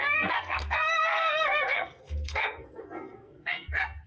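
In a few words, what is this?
dog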